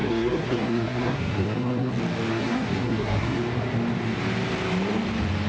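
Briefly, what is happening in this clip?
Several demolition-derby mini pickup trucks' engines running and revving together, loud and continuous, their pitch wavering up and down as the drivers throttle on and off.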